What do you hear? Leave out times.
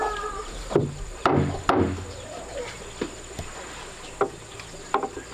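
Wooden mallet striking a wood chisel, chiseling a slot into a wooden door frame.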